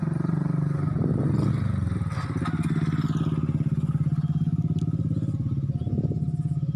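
Small motorcycle engine running close by with a steady, even pulsing hum; a motorcycle passes, its sound falling in pitch about two and a half seconds in.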